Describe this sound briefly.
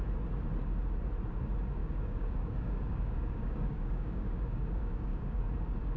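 Steady road and tyre noise of a car travelling at highway speed, with a heavy low rumble and a faint steady hum.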